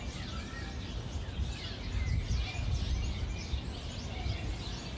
Soundscapes > Nature
While going home from class, I found myself walking under two trees filled to the brim with small birds. Their singing was extremely loud and beautiful, so I decided to record!